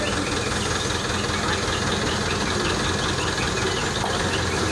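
Heavy engine of the lifting crane running steadily as it holds the recovered car up on its hook.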